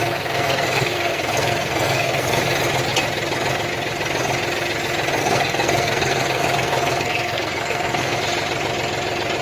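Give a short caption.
A tractor's diesel engine running steadily, powering the hydraulics of a rear-mounted backhoe attachment as it digs soil.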